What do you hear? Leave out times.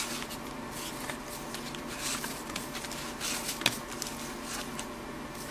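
Baseball trading cards being flipped through by hand one at a time: soft slides and clicks of card stock against card stock.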